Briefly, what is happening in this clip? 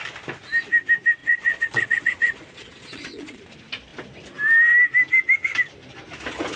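Racing pigeons moving about in their loft: wings flapping and clattering as the birds come in.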